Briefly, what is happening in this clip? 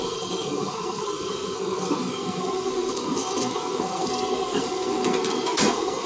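Hyundai Robex 215 hydraulic excavator's diesel engine running steadily under load as it digs and swings.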